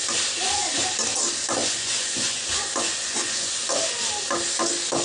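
Dried fish sizzling as it is dry-roasted in a metal kadai, with a spatula stirring and scraping against the pan in sharp strokes every half second or so.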